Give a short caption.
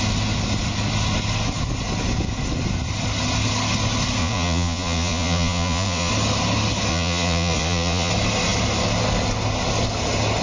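Deutz-Fahr M650 tractor running steadily as it pulls a Pöttinger Europrofi 5510 Combiline loader wagon, whose pickup is gathering hay from the swath.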